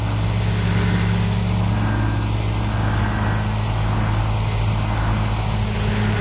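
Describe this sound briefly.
Cat 938G wheel loader and its snowblower attachment running steadily at work: a heavy diesel hum under a broad rushing noise of the blower throwing snow.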